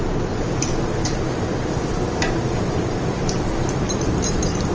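Browned chhena balls frying in oil in a kadai over a gas burner: a steady low sizzle with scattered small pops and ticks, and a quick run of them near the end.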